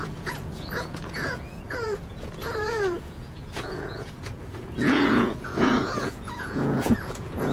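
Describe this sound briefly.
A puppy at play, yipping and whining in short squeaky cries.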